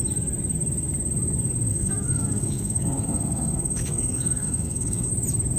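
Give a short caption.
Outdoor ambience: a steady low rumble of background noise under a constant high-pitched whine, with scattered short chirping calls throughout.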